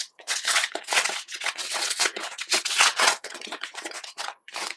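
Foil trading-card pack wrapper being torn open and crinkled as the stack of cards is slid out: a rapid run of crinkling crackles, loudest in the middle.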